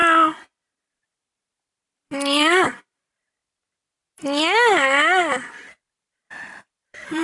Speech > Solo speech
someone wanted more kitty sounds, so here they are :>